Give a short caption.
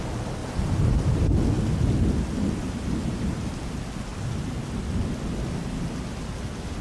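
Heavy rain falling steadily with three claps of cracking thunder.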